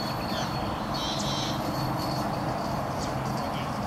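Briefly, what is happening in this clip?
Outdoor background.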